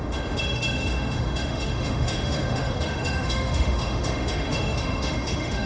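CSX freight train I145 approaching with a low rumble, while a grade-crossing bell rings in quick, steady strokes from about half a second in.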